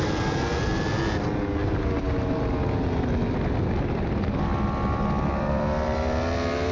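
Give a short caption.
Yamaha R1 race bike's crossplane inline-four heard onboard at racing speed.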